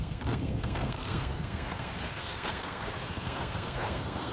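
Wind buffeting the microphone of a phone riding on a moving dog sled: a loud, steady low rumble.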